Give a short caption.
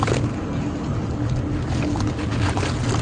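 Hands sloshing and splashing in a basin of muddy water, with frequent short splashes and drips as a dry clay cylinder is dipped and crumbled into it.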